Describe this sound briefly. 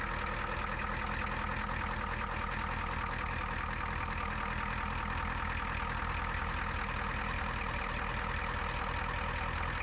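Ford 7.3 IDI V8 diesel engine idling steadily, with some air still left in its fuel system after being primed through a new electric fuel pump, as the owner reckons.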